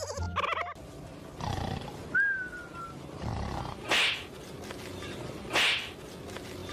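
A dog under a cardboard box growling and snarling, with two loud, harsh outbursts about three and a half and five and a half seconds in.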